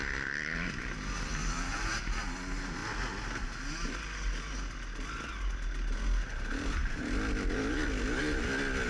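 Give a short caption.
KTM dirt bike engine under way, revving up and dropping back again and again as the rider accelerates and shifts, over a low rumble of wind on the microphone.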